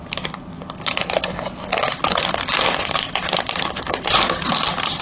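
Foil wrapper of a trading-card pack crinkling as it is torn open by hand: a quiet first second, then a dense run of crackly rustles, loudest near the end.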